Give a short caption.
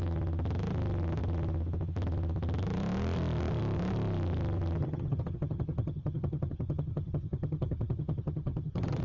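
Kawasaki KSR110's small single-cylinder four-stroke engine running through a loud aftermarket slip-on exhaust, with a fast, rapid popping beat.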